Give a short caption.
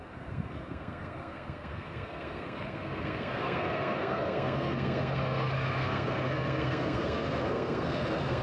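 Jet airliners on landing approach: a Boeing 747 freighter's four turbofan engines run with a steady, loud roar.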